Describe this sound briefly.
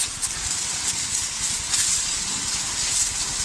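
Small engine-driven power sprayer running steadily, with the hiss of its high-pressure water jet as it douses smouldering burnt bamboo.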